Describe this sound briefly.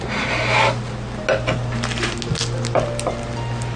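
Kitchen knife slicing a glazed pound cake on a wooden cutting board.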